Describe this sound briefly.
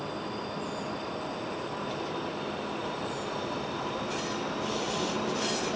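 DB class 234 'Ludmilla' diesel locomotive 234 242 pulling away with a passenger train: its Kolomna V16 diesel engine drones under load with a slowly rising whine, growing steadily louder as it approaches.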